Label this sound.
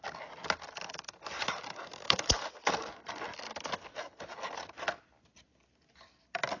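plastic packaging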